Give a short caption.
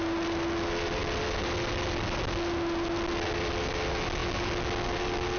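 Kawasaki ZX-10R inline-four motorcycle engine driving a sports racer at full throttle.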